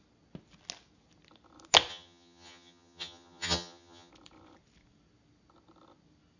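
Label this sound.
slime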